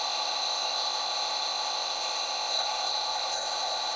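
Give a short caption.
Buzzing audio output of an Esmog Spion EMF meter picking up the electric field of a computer monitor.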